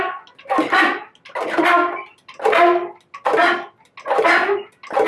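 Flute playing breathy, airy notes, mostly rushing air with a faint pitched tone inside. They come as short pulses about once a second, about seven in all, each swelling and fading quickly.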